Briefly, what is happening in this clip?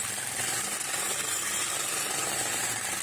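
Skew chisel cutting along a long walking-stick blank spinning on a wood lathe: a steady, rough hiss of wood being shaved, over the running lathe.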